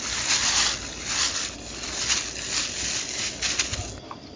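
Food sizzling and crackling in a hot pan, cutting off about four seconds in.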